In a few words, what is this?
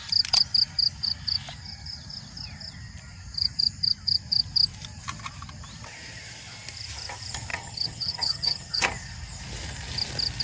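insect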